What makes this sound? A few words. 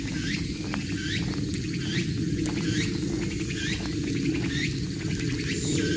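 footsteps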